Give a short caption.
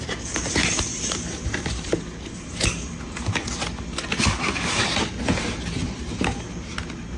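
Paperboard and paper packaging being handled: irregular sharp clicks, snaps and crackles with soft rustling between them as the tear tabs on the box's outer sleeve are pulled and the sleeve is opened.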